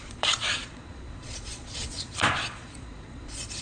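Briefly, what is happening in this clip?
Large kitchen knife cutting between the bones of a raw pork rib rack on a plastic cutting board: quiet slicing and scraping, with four sharp knocks of the blade on the board.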